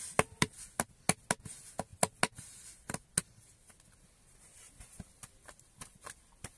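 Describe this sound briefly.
Hands patting and pressing a ball of lavash dough flat on a floured wooden board.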